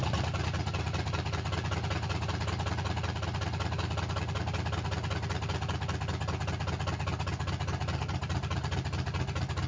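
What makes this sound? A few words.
car engine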